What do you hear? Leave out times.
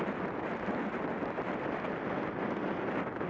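Steady rush of wind over a track cyclist's camera microphone at about 30 mph, an even noise with no clear tones or strokes.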